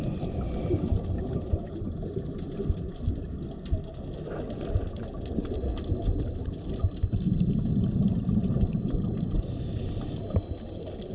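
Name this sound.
scuba bubbles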